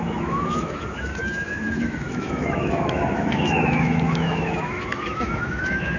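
A faint, distant wailing siren, its pitch slowly rising and falling about every four and a half seconds.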